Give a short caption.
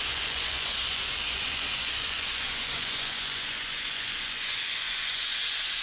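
Double Fairlie steam locomotive hissing steadily and loudly as it moves off with its cylinder drain cocks open.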